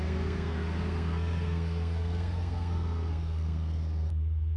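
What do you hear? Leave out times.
Willys CJ-3B's F-head four-cylinder engine running steadily under load as the Jeep climbs a sandy hill, a deep, even drone. Its tone shifts abruptly a few times.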